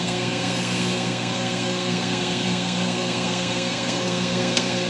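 Large egg incubator's electric motors running: a steady hum, with one faint click near the end.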